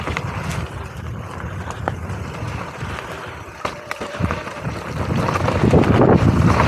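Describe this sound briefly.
Mountain bike riding fast down a dirt singletrack: tyres rumbling on the trail and the bike rattling over bumps, with wind noise on the microphone.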